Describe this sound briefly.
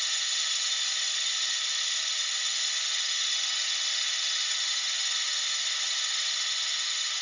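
Metal lathe turning a taper on a metal bar: the machine's steady whine with the hiss of the tool bit cutting metal and throwing chips.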